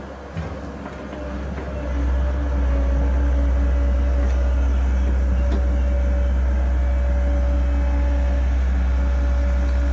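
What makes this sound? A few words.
excavator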